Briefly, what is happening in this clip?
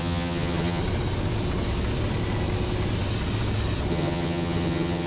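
Helicopter cockpit noise: the steady drone of the engines and rotor.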